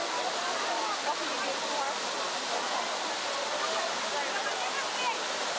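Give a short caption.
Water of the Trevi Fountain cascading over its rock-work into the basin, a steady rush, under the babble of many voices in a crowd.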